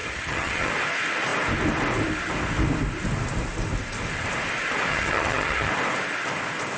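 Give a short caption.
Heavy rain with low rumbles of thunder.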